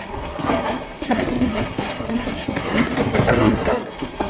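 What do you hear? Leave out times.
Trek Fuel EX 5 trail bike rolling over broken glass and rubble and bumping down concrete stairs, with its tyres crunching and knocks and rattles from the bike.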